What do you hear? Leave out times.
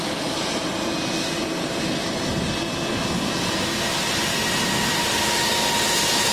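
Mitsubishi Regional Jet's Pratt & Whitney PW1200G geared turbofan engines running on the ground: a steady rushing noise.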